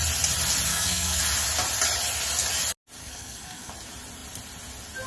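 Chopped onions sizzling in hot oil in a metal kadhai while a spatula stirs them, with a few sharp clicks of the spatula against the pan. About two and a half seconds in, the sound cuts off briefly, and the frying goes on as a quieter, steady sizzle.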